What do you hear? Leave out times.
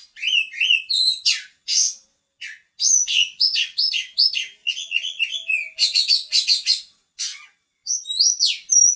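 Oriental magpie-robin (kacer) singing vigorously and almost without stopping: a varied run of rapid trills, chattering strings of notes and slurred whistles, broken by only brief pauses.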